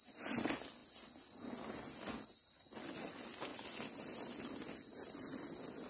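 High-pitched insect chirping in rhythmic pulses, about two or three a second, that becomes a steady trill about three and a half seconds in, over faint rustling.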